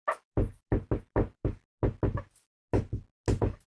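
A felt-tip marker tapping and stroking on a whiteboard as a word is written: a quick, uneven run of short, faint taps, about three or four a second.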